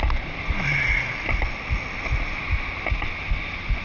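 Skateboard wheels rolling over a concrete sidewalk: a steady low rumble broken by a few sharp clacks as the wheels cross the joints between slabs.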